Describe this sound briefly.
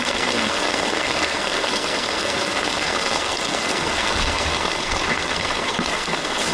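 A pot of collard greens simmering and sizzling in its oil, a steady hiss.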